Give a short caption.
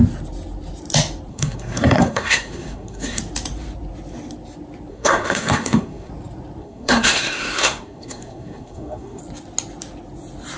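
Scattered knocks and clinks as a countertop blender's jar is handled and filled.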